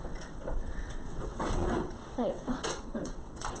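Small hard plastic toy parts clicking and tapping as pieces of a miniature lightsaber are handled and fitted together: a few short, scattered clicks.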